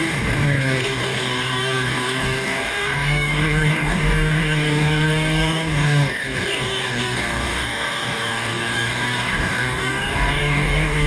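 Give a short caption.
Club 100 TKM 115cc two-stroke kart engine at racing speed, its pitch dropping sharply several times as the throttle is lifted for corners and climbing steadily again along the straights, over wind rush.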